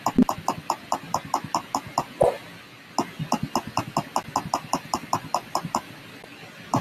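Computer mouse clicking evenly, about four or five clicks a second, in two runs with a short pause between them and a single click near the end, as a number field is stepped up one click at a time. A low thump comes about half a second in.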